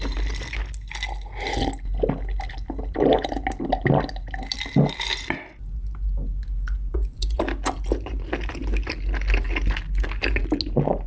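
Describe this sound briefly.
Close-miked eating sounds: chewing saucy braised chicken and rice, with many small clicks and wet sounds, and chopsticks and a spoon scraping and tapping in a wooden bowl.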